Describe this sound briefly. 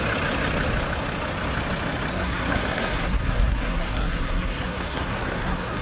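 A Land Rover Discovery 2's 2.5-litre inline five-cylinder, 10-valve turbodiesel (Td5) running, its level swelling and falling back several times.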